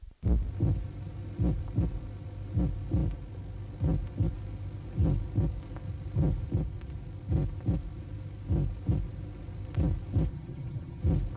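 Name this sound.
throbbing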